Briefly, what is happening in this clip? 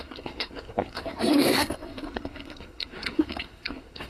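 Close-miked eating of hot dry noodles with blistered green peppers: steady chewing and biting with irregular sharp mouth sounds, several of them much louder than the rest.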